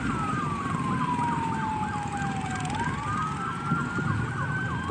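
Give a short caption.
Loud engine noise.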